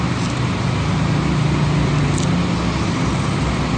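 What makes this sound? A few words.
background rumble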